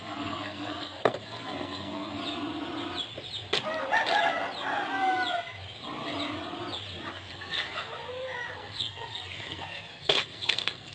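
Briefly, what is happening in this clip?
Chickens clucking and calling over and over in the background, with a few sharp taps of a kitchen knife on a plastic cutting board.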